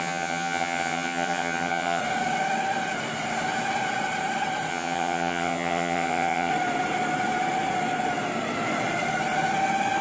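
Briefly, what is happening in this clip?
Soybean splitting and hull-separating machine running: a steady whine that drifts slightly up and down in pitch, over an even hiss.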